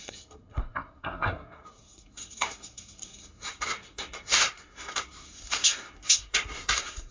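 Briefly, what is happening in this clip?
Steel shelving beams and welded uprights of a Husky storage unit knocking and clanking as they are handled and hooked into place.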